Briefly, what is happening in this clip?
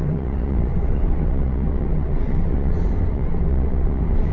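A steady low mechanical hum.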